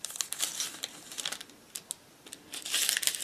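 Paper and cardboard packaging crinkling and rustling as it is handled: a spell of crackles about half a second in, and a busier one near the end.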